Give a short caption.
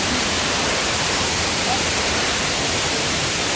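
Thin falls of water pouring from a rock overhang, a steady rushing spatter.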